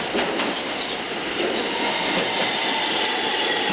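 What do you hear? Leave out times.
New York City subway train pulling in alongside the platform: the rumble of wheels on rails builds up, with several whining tones sliding steadily down in pitch as the train slows.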